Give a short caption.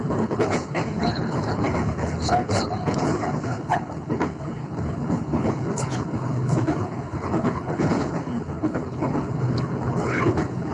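Passenger train running, heard from inside the carriage: a steady rumble with many irregular knocks and clicks.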